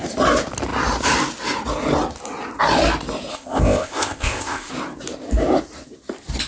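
A large dog rolling and wriggling on its back on a carpet, breathing hard and making playful vocal noises, with louder bursts about two and a half, three and a half and five and a half seconds in.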